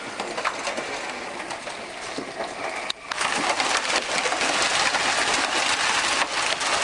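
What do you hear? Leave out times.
Hail and heavy rain coming down on wet pavement and parked cars: a steady hiss thick with small clicks and splashes of hailstones.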